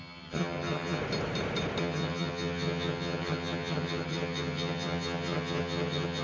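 Heavy demolition machinery starts suddenly about half a second in and runs loudly, with a rapid, regular clatter of about five or six strokes a second.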